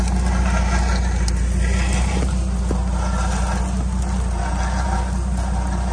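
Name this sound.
truck engine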